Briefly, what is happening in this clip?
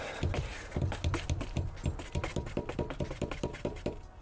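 Rubber mallet knocking against a Honda GX340 engine at the flywheel, striking to free the flywheel from the crankshaft.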